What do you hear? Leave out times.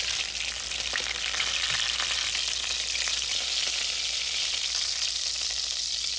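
Panko-breaded pork cutlets deep-frying in a pot of hot oil.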